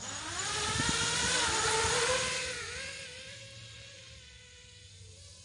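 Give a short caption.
Four MEPS SZ2408 2500KV brushless motors of an FPV quadcopter spinning their props at idle.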